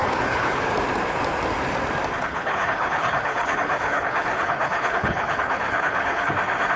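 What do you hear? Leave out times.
Gauge 1 model trains running on the layout's track, with wheels rolling over the rails, over a steady background wash.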